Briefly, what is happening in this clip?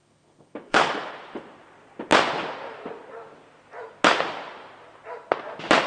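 Fireworks going off.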